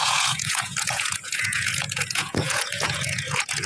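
Packet chips being bitten and chewed close to the microphone: a run of short, crisp crunches, densest just at the start with the first bite.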